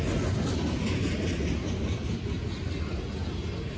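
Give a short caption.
Freight train cars (covered hoppers, tank cars and boxcars) rolling past close by, their steel wheels on the rails making a steady, loud rumble that swells and eases slightly as the cars go by.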